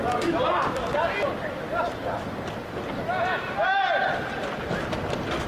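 Footballers shouting and calling to each other on the pitch, with one longer, louder call about three and a half seconds in, over light knocks from play.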